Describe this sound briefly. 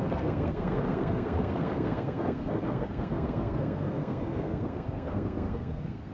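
Wind rushing and buffeting the microphone on a boat running at high speed, with the Evinrude G2 outboard and the hull on the water under it as a dense steady roar.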